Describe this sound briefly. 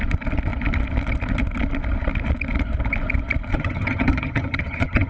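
Redcat Racing RC stadium truck driving, its motor and drivetrain heard at a steady level through the onboard GoPro's housing.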